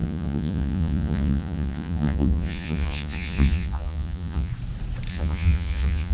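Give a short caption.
Wind on the microphone and small waves lapping against a plastic kayak hull, a steady low rumble with light knocks.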